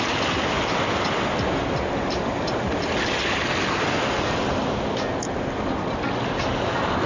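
Shallow reef water washing and surf rushing, with wind buffeting the microphone; the wash swells up about half a second in, around the middle and again near the end.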